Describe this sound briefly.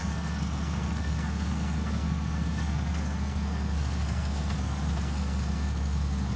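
Bus engine running and tyre noise on the road, heard from inside the cabin while driving.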